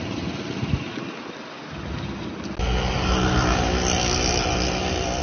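Road traffic noise with wind on the microphone, cutting abruptly about two and a half seconds in to a louder, steady noise.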